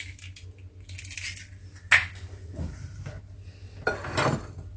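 Eggs being cracked against the rim of a glass dish: a sharp clink about two seconds in and a short crackle of shell about four seconds in, over a low steady hum.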